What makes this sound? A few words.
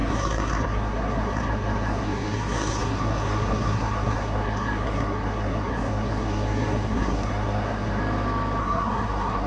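tractor engine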